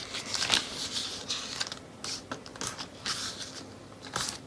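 A sheet of paper being folded by hand into accordion pleats: faint, irregular rustles and short crisp scrapes as the folds are squeezed together and creased flat.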